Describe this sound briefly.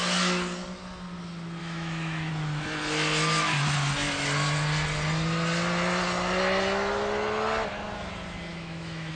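Yamaha MT-09's three-cylinder (CP3) engine running as the bike pulls away. The revs climb and drop back several times as it accelerates and changes gear, with steady stretches in between.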